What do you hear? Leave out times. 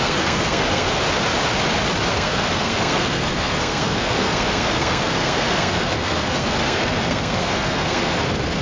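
Muddy floodwater pouring over a low weir and churning in the white water below, making a steady, even rush of water.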